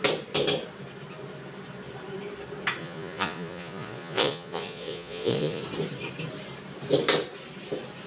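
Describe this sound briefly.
Metal ladle and spatula knocking and scraping against a steel wok while stir-frying fried rice, in irregular clanks, some in quick pairs, over a steady hiss.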